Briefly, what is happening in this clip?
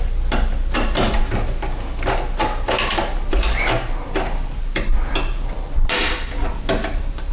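Hand screwdriver turning screws into the graphics card's bracket on a steel PC case's expansion-slot rail: irregular metallic clicks, scrapes and knocks.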